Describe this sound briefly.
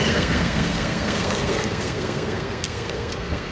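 Freight train of covered hopper cars rolling past, steel wheels running over the rails.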